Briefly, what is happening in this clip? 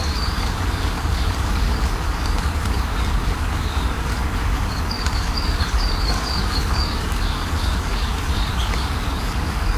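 Steady hiss of diced onions, peppers and tomatoes frying in oil in a steel pot.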